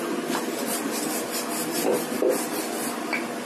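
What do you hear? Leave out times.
Rolling pin rolling out a stuffed aloo paratha on a stone chakla.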